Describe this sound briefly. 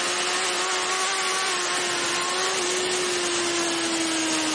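BMW S1000RR racing superbike's inline-four engine at speed on track. Its pitch dips and climbs with throttle and gears.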